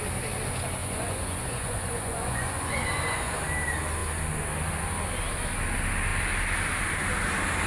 Shangzhi Rd., Hualien City - on the roadside
Selling vegetables on the roadside, Traffic Sound, Crowing sound